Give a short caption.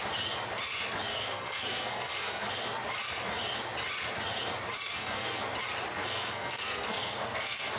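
A Marvel power hacksaw and a Harbor Freight metal-cutting bandsaw both running, cutting half-inch stainless steel bar dry, without lubrication.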